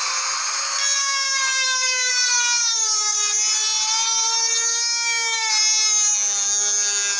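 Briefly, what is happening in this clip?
Handheld rotary tool running a grinding stone inside a metal pipe offcut, grinding out the bore to thin the wall. A steady high whine that starts right away, its pitch wavering and dipping slightly.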